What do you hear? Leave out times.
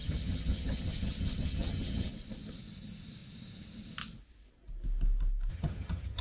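Small handheld gas torch burning with a steady hiss and a thin high whistle, melting the cut end of a nylon clamp band.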